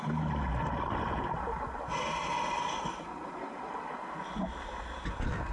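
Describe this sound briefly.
Scuba diver breathing through a regulator, heard underwater: a hissing inhale.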